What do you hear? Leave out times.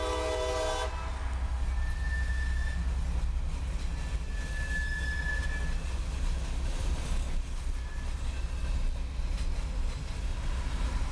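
CSX freight locomotive's multi-chime air horn sounding loud blasts: a long blast, a very short one.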